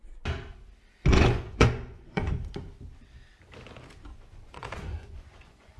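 Clunks and scrapes of a hand-lever tube-bending jig as a metal canopy-frame tube is bent around its curved former. The loudest knocks come together about a second in, followed by lighter knocks.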